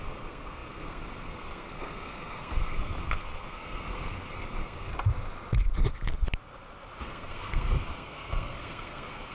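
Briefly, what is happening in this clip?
Whitewater river rushing.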